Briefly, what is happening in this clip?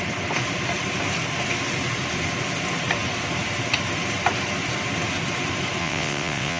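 Steady rushing noise of a wok cooking over a gas burner, with chicken feet simmering in sauce, and a few light knocks of a wooden spatula stirring against the wok.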